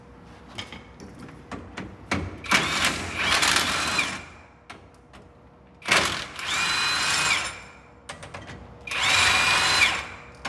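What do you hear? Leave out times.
Metal tools and parts clinking and clanking around a bus's front steering knuckle.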